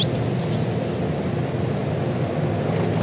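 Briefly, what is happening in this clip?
Steady low background rumble, with three brief high chirps from small birds.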